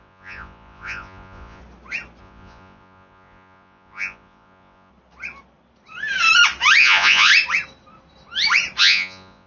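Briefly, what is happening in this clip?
Birds calling: a string of short, separate chirps.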